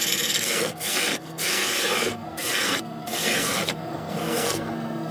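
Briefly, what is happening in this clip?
A gouge cutting a spinning monkey puzzle wood blank on a Record Power lathe.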